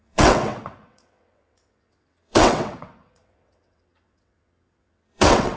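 Three shots from a Browning Hi-Power 9mm pistol, spaced about two to three seconds apart, each dying away within about half a second.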